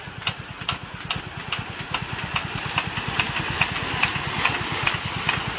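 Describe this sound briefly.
An engine running steadily with a fast low pulse.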